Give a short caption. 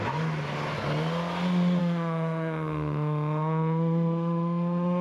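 Small four-cylinder historic rally cars, Autobianchi A112s, driven hard through hairpin bends.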